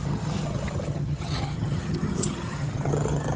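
Domestic cat purring steadily, held close against the microphone.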